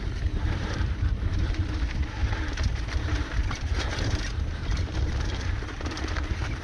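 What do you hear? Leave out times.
Mountain bike descending a dry dirt singletrack: wind rumbling steadily on the camera microphone, tyres running over dirt and loose rocks, and many small clicks and rattles from the bike over the bumps.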